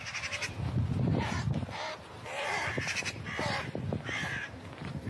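A crow cawing repeatedly, about seven short, harsh caws. Low rumbling noise comes in between one and one and a half seconds in.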